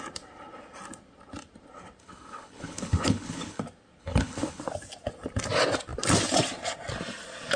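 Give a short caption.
A knife blade slitting packing tape along the seams of a cardboard box: irregular scratching and scraping strokes with tape tearing, and knocks and rustles of cardboard as the box is opened.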